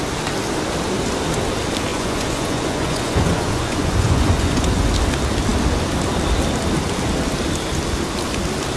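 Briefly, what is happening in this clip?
Steady heavy rain falling, an even hiss with scattered drop ticks.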